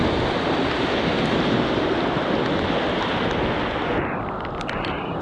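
Rushing whitewater of the Soča river in high water, a loud, steady wash of water noise close to the microphone. About four seconds in, the hiss thins and a few short clicks come through.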